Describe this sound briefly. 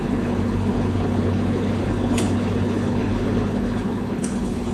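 Steady mechanical hum with a low, even tone, with a few faint light clicks of a spoon against a stainless steel bowl as a paste is stirred.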